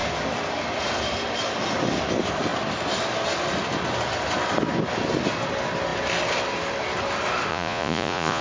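Freight train of covered hopper cars rolling past close by: a steady rumble of steel wheels on the rails, with irregular clacks from the wheels crossing rail joints.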